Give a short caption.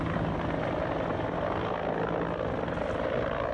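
Firefighting helicopter's turbine engine and rotor running loud and steady while it hovers low over the water, filling its tank through a hanging snorkel hose.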